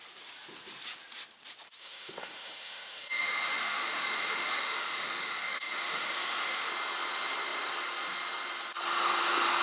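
A stiff brush scrubs stripper-softened old contact adhesive on a fiberglass car hardtop in short irregular strokes. About three seconds in, a power tool starts running steadily with a thin high whine. Near the end, a louder steady blowing hiss with a low hum takes over.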